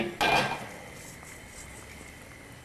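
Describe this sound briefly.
Metal pots, pans and utensils knocking and clanking on a gas stovetop.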